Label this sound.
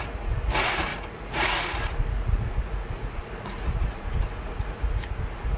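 overlock machine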